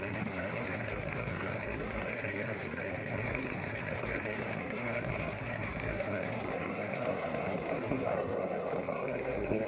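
Unlimited hydroplane race boats running at speed. Their engines make a steady drone that grows louder in the second half and drops in pitch near the end as they pass close by.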